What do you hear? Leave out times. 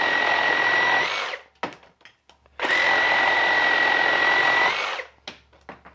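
Milwaukee M18 Fuel Super Sawzall reciprocating saw cutting through a wooden post at speed 5 with the orbital action off, in two steady runs with a constant whine. The pitch lifts slightly as each cut ends.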